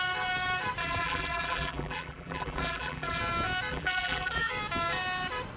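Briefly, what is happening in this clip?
Bus's multi-tone basuri 'telolet' horn playing a quick tune of short, changing notes.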